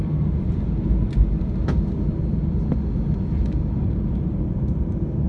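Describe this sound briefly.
Cabin noise of an Airbus A320-200 rolling out after touchdown and taxiing: a heavy, steady low rumble from the engines and the landing gear on the runway and taxiway, loudest early on the rollout.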